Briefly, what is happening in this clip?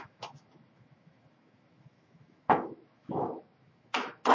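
Thin sheet metal being bent into a pan corner with hand seamers: a handful of short clunks and rattles from the sheet.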